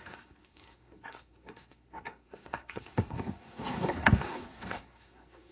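Hands rummaging in a cardboard box and handling the items in it: a run of light knocks and rustles, busiest and loudest about three to five seconds in.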